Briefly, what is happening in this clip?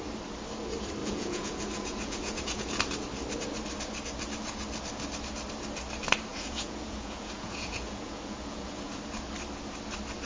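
Pressed eyeshadow powder being scraped and crumbled out of a plastic compact with a plastic spatula.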